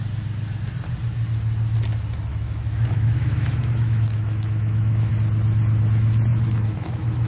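Dodge Ram 1500 pickup's engine running as the truck is moved slowly at close range. It is a steady low hum that eases briefly near the end.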